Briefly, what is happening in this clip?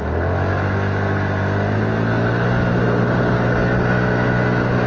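Motorcycle engine pulling away from slow running.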